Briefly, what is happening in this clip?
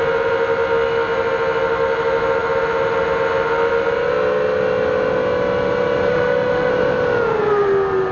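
FPV quadcopter's brushless motors and propellers whining at a steady pitch in flight, recorded on board by the DJI Action 2 mounted on the quad.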